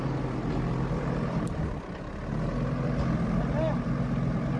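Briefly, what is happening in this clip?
Tractor engine running and driving a PTO-mounted post-hole auger as it bores into the soil.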